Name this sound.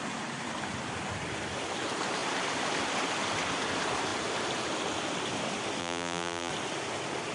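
stream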